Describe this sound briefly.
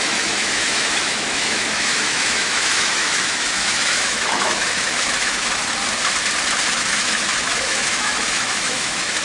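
Heavy storm rain mixed with hail pouring down steadily, heard from indoors behind a window pane.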